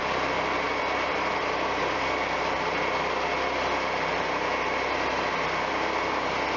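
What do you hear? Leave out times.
Small gasoline engine of a homemade bandsaw mill running steadily while the mill saws a log.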